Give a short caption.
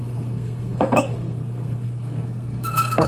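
Dry navy beans scooped with a metal measuring cup and poured through a plastic canning funnel into glass pint jars: short rattles of beans and several sharp clinks of metal and glass. A steady low hum lies underneath.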